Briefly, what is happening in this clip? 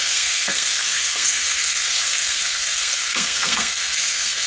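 Chopped tomatoes, carrots and bell pepper sizzling in hot oil with onions in a frying pan, loud as they go in and settling to a steadier sizzle. A metal spoon scrapes the plate and clinks against the pan as the vegetables are pushed in and stirred.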